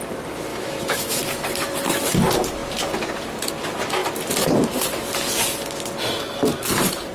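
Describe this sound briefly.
A sealed cardboard shipping case of card boxes is handled and turned over, giving scattered knocks, scrapes and rustles of cardboard.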